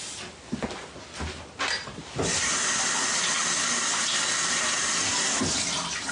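A kitchen faucet turned on about two seconds in, after a light knock, and water running steadily into the sink for hand washing, easing off near the end.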